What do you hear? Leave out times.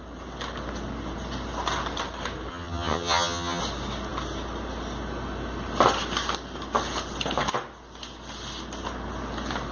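Newspaper wrapping crinkling and rustling in irregular crackles as hands unfold and pull the sheets away from around books.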